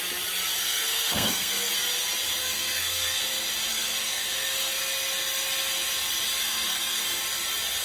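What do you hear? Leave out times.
Battered vegetable slices deep-frying in hot oil in a steel kadai.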